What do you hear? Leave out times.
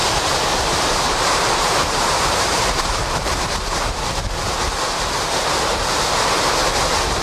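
A spray gun hisses in three short bursts as it sprays roof coating onto clay tiles.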